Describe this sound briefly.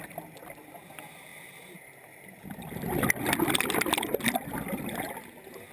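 Scuba breathing through a regulator, heard underwater.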